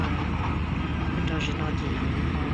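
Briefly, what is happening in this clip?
Engine running steadily with a constant low hum, its pitch wavering slightly.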